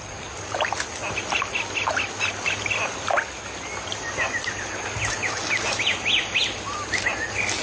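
Wildlife ambience: many short chirping and squeaking animal calls in quick succession, with a faint steady high-pitched whine underneath.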